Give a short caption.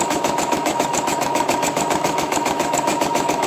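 Garudan sewing and embroidery machine stitching an embroidery design: the needle runs in a fast, even chatter of stitches over the steady whine of the motor.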